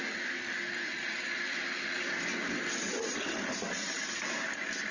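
Ice cream cone baking machine running: a steady mechanical hiss with a high, squeal-like tone throughout, and a couple of short knocks in the second half.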